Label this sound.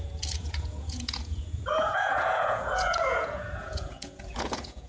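bird call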